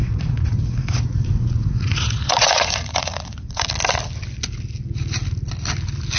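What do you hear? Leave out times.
A plastic toy shovel scraping up gravelly soil and tipping dirt and small stones into a plastic toy dump truck's bed, heard as separate crunching, rattling bursts.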